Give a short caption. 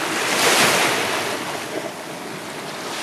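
Small sea waves washing up on a sandy shore, each one a rush of surf that swells and fades.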